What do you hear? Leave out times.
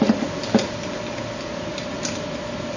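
Small metallic clicks and taps of fingers fitting a screw and clamp onto a motorized-bicycle carburetor.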